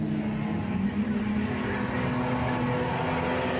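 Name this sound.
race car engine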